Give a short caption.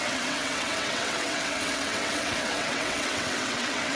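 Corded electric drill boring holes into a plastered masonry wall for wall-plug screws.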